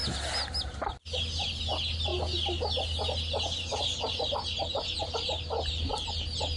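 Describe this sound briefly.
A flock of birds chirping constantly in a faint, high, dense chatter.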